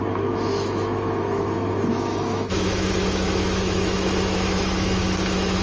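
Steady hum and fan noise of kitchen appliances. At a cut about two-thirds of the way through the first half, it changes to a louder, brighter fan-like hiss with a deeper steady hum, typical of a cooker extractor fan or an induction hob's cooling fan, and it stops abruptly near the end.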